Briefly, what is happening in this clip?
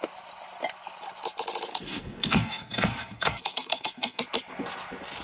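Kitchenware handled at close range: dishes, pans and metal utensils clattering and scraping in irregular knocks.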